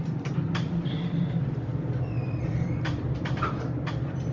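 Elevator car travelling: a steady low rumble, with short clicks and rattles scattered through it.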